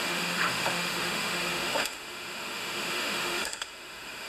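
Steady room hum with a few light ticks as small carburetor parts are handled, then two sharper clicks, one about halfway through and one near the end.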